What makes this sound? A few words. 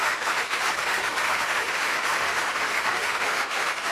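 audience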